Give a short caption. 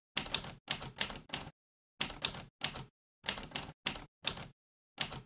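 Typewriter keys striking one by one, about twenty sharp clacks in uneven runs with short pauses between them, as a line of text is typed.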